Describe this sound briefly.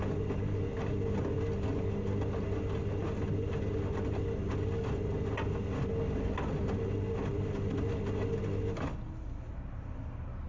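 Hoover Dynamic Next washing machine's drum motor turning the drum in the main wash of a 40°C cottons cycle: a steady hum with scattered knocks from the tumbling wet load.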